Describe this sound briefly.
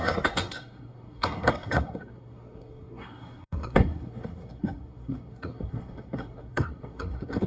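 Steel tire irons clinking, knocking and scraping against a John Deere wheel rim as a 16x6.50-8 turf tire is worked on and off the rim by hand. The metallic clanks come irregularly, some ringing briefly.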